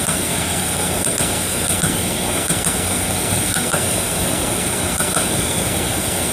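Computer mouse button clicking, the clicks coming in pairs about a sixth of a second apart, six pairs in a row, over a steady faint hiss.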